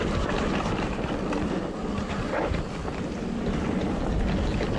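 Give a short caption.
Mountain bike riding down a rough dirt trail: wind buffeting the camera microphone and the tyres and bike rattling over rocks and roots, with many short clicks and knocks.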